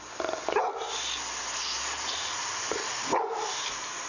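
Boxer dog barking several times at a deflating exercise ball, over the steady hiss of air escaping from the ball.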